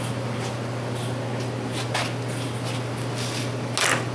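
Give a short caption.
Burning toilet paper crackling with scattered small pops.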